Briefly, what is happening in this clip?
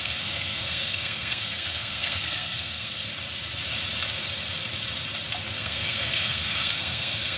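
Pork spareribs sizzling steadily as they fry in caramelised sugar in a wok, with metal tongs now and then scraping and tapping as the pieces are turned.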